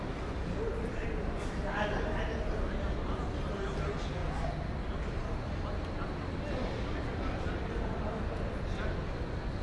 Alexanderplatz, Berlin - drummer, station ambience
a man improvising on empty plastic buckets, in front of the Alexanderplatz station entrance
(Sony PCM D50, Primo EM172)
24 May 2017, ~21:00